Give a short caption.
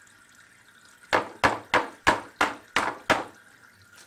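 Small washing-machine inlet filter screen dunked and swished in a basin of water.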